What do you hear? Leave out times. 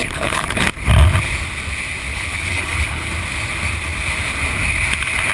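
Motorcycle riding at highway speed, heard through a camera mounted on the bike: steady wind rush over the microphone with engine and road rumble beneath.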